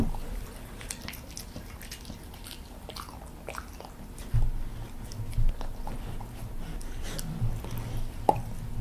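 Staffy-mix dogs biting and chewing blades of fresh grass fed by hand, with irregular crisp crunching bites.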